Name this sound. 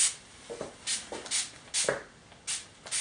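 spray can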